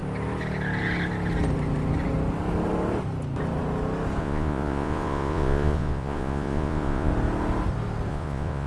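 Shelby Cobra's 427 cubic inch V8 accelerating hard through the gears. Its revs climb, drop briefly at a gear change about three seconds in and again about five and a half seconds in, and hold steady near the end.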